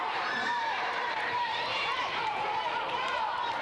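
Overlapping voices of spectators and players calling out during a youth basketball game in a gym, with no clear words.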